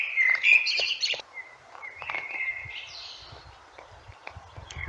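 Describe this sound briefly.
Eurasian blackbird singing: about seven short, fluty warbled phrases, several ending in a higher, squeaky twitter.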